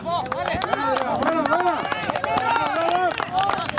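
Several voices shouting and calling out over one another, with scattered sharp clicks.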